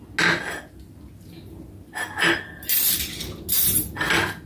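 A metal hand grater and a ceramic plate clinking and clattering as they are handled, in about five short knocks and scrapes.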